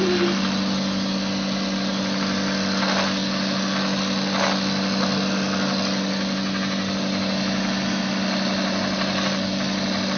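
Electric hair clippers running with a steady, even buzz as they shave a cat's long fur, with two brief sharp sounds about two and a half and four and a half seconds in.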